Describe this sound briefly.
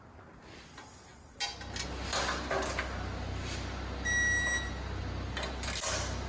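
Hand-tool work on an aluminium oil pan: scattered metallic clicks and knocks as a wrench is worked on the pan and tools are set down on the bench.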